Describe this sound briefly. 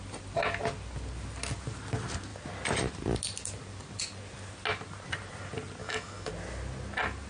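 Lego bricks being handled and snapped together: faint, irregular plastic clicks and taps, a few slightly louder than the rest.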